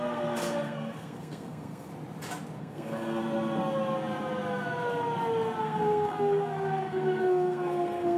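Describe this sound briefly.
JR Central 373 series electric train heard from inside the car, its traction motor whine falling steadily in pitch as it brakes, slowing for a station stop. The whine comes in two long descending sweeps with a short drop in level between them, and a few clicks.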